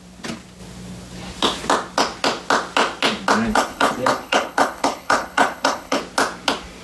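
A single person clapping, steady and evenly spaced at about four claps a second for some five seconds, starting about one and a half seconds in.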